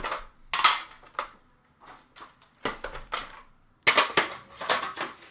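A trading card tin being opened and its packs of hockey cards taken out and set down: several bursts of sharp clicks, clatter and rustling, loudest a little past three and a half seconds in.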